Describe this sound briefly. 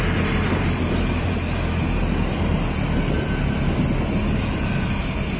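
Wind rushing over the microphone of a moving vehicle, mixed with the steady running of BMW GS adventure motorcycles riding close behind.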